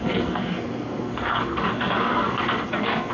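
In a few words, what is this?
dishwasher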